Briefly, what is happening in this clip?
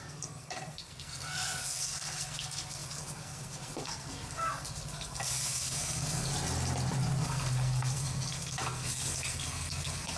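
Hilsa fish pieces sizzling as they fry in hot mustard oil in a nonstick kadai.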